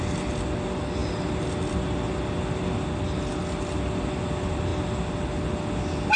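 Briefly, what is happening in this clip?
Steady hum while the EF81 electric locomotive stands at the platform.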